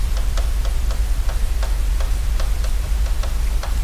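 Stylus tapping and clicking against an interactive smart board's screen while handwriting, in short irregular clicks about four a second, over a steady low electrical hum.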